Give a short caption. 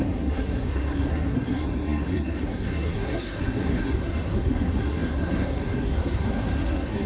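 Freight train's tank cars and boxcars rolling past at close range: a steady, loud rumble of steel wheels on rail with a clickety-clack of wheels over the rail joints and a steady ringing tone over it.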